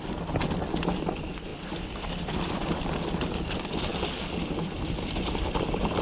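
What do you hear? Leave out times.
Mountain bike descending a rough dirt trail: wind rushing over the helmet- or body-mounted action camera's microphone, with the tyres and bike rattling over the ground.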